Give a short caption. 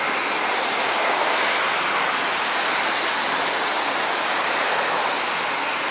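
Twin jet engines of an Airbus A320-family airliner running steadily as it rolls along the runway: an even rushing noise with a faint high whine in it.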